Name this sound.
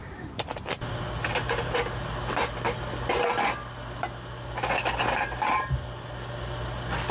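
pouring water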